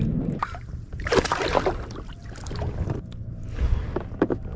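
Water splashing and knocking around a fishing kayak, with a loud burst of splashing about one and a half seconds in and scattered short knocks after it.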